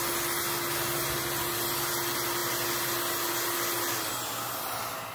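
Heat gun blowing a steady hiss of hot air onto plastic to soften the adhesive underneath, with a motor hum that stops about three and a half seconds in; the airflow then fades near the end.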